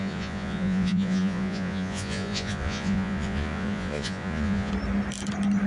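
Honeybees humming steadily in an open hive, with scattered sharp clicks and creaks as a metal hive tool levers the wooden frames apart.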